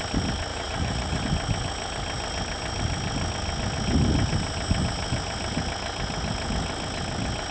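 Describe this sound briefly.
Diesel engine of a TEM-TMH shunting locomotive running steadily as it slowly approaches hauling freight hopper wagons.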